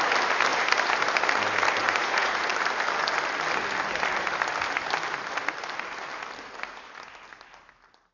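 Audience applauding, a dense patter of many hands clapping that fades away over the last few seconds and stops about eight seconds in.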